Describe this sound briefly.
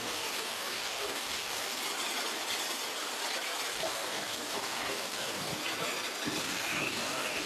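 A jet of water gushing steadily into a shallow, half-filled tiled pool, splashing as it lands.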